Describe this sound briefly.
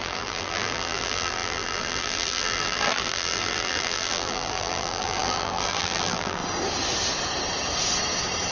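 Upright steam engine being run on low boiler pressure.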